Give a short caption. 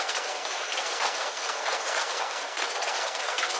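Autorack freight cars rolling past with clattering wheels.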